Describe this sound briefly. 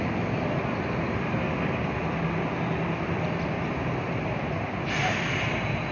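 Express coach's diesel engine running as the bus creeps along the terminal bays.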